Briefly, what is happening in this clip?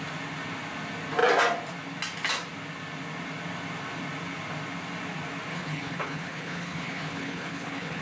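Kitchen clatter.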